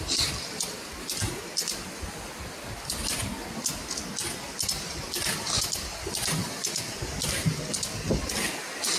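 Hand ratchet strap being cranked under heavy load: the ratchet clicks sharply in an irregular series, about two or three clicks a second, as each stroke of the handle takes up the strap.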